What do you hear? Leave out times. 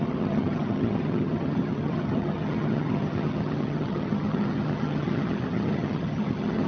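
Steady drone of a vessel's engines at cruising speed: a constant low hum with a wash of wind and water noise, unchanging in pitch and level.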